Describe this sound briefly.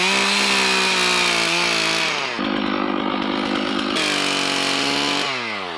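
Stihl two-stroke chainsaw bucking pine logs.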